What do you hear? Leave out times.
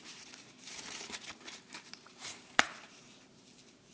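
Clear plastic packaging bag crinkling and tearing as a pen pouch is unwrapped, in faint scattered crackles.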